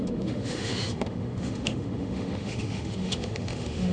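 Close-up chewing and eating sounds as a mouthful of food is bitten and chewed, with a few sharp light clicks over a steady low background hum.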